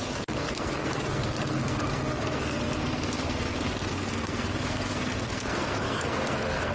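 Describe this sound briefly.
Pav bun and vada heating on a hot flat iron griddle, a faint sizzle under steady street-stall background noise with a low hum.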